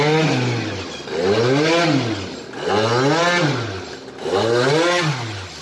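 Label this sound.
scooter engine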